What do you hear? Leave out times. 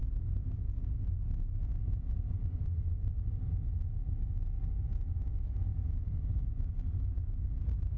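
Car driving along a winding road, heard from inside the cabin: a steady low rumble of engine and tyres, with a faint engine hum that rises and falls gently.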